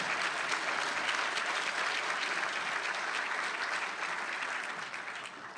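Audience applause: a roomful of people clapping steadily, dying away near the end.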